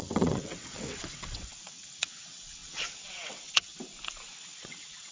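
Rustling of someone moving in a plastic kayak, followed by a few sharp, separate clicks and knocks of fishing gear being handled.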